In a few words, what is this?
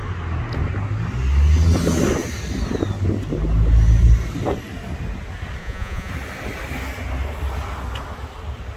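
road traffic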